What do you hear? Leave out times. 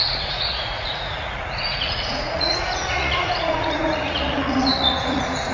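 Small songbirds chirping and singing, with short, quick calls scattered throughout over a faint steady outdoor background.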